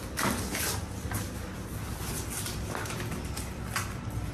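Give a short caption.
Paper instruction leaflet being taken out and unfolded by hand: a series of short paper crackles and rustles, about half a dozen.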